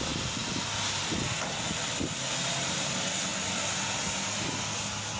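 Snowplow truck passing close by, its engine running steadily over a loud, even rushing hiss.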